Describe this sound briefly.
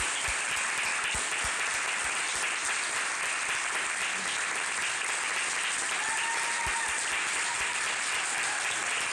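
Audience applauding steadily: dense, continuous clapping from a seated crowd.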